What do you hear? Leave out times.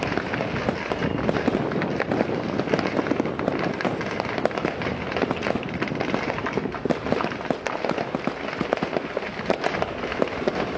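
Many fireworks and firecrackers going off at once across a town: a dense, unbroken crackle of overlapping pops and bangs.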